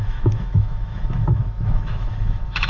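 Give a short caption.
Steady low rumble of wind and movement on the microphone, with faint voices and scattered sharp clicks.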